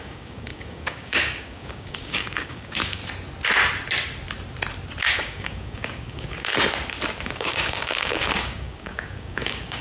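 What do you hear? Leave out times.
Plastic packaging crinkling and tearing in irregular bursts as hands unwrap and handle blocks of soft modelling clay, with small clicks and rustles between.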